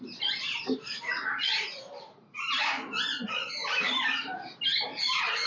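Alexandrine parakeet in its nest box giving a run of harsh, raspy calls in irregular bursts, with a short pause about halfway through.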